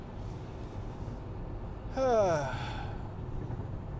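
A man breathes in, then lets out a long voiced sigh that falls in pitch, about two seconds in. A steady low road rumble from a moving car's cabin runs underneath.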